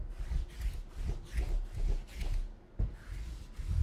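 Hands rubbing and scraping something on the tabletop in a run of short scratchy strokes, about two to three a second, with soft thuds under them and a brief pause about three seconds in.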